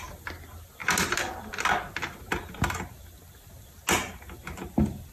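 Irregular light clicks and taps of multimeter test probes touching an inverter's screw terminals while its input diodes are checked, with the test leads being handled; the sharpest tap comes a little past three and a half seconds in.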